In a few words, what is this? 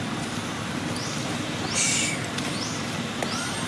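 outdoor ambience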